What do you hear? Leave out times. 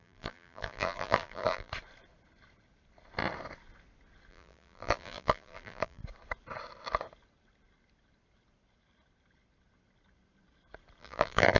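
DIY brushless kayak trolling motor running on a 4S battery with a faint steady whine, drawing more current than its 90 A ESC can handle.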